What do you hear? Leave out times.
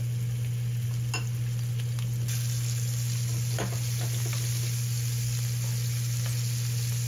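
Octopus sizzling as it fries in butter in a pan, with a few sharp clicks of metal tongs against the pan.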